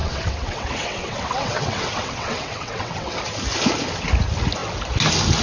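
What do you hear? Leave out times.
African elephant splashing and sloshing river water with its trunk and body, close up, in irregular surges.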